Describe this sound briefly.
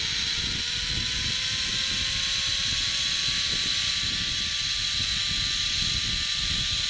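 Zipline trolley pulleys running down the steel cable: a steady hiss with a whine that rises slowly as the rider speeds up.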